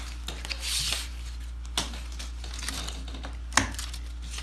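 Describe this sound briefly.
Black ash splints being scraped with a knife, drawn across a leather lap pad.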